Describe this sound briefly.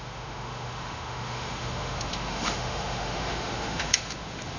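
Framing nail gun firing nails into pine shelf boards.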